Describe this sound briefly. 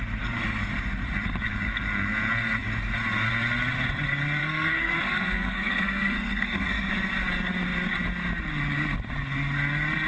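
Rotax Max 125cc two-stroke kart engine heard onboard at racing speed, its pitch climbing under acceleration and dropping for the corners, over and over through a lap.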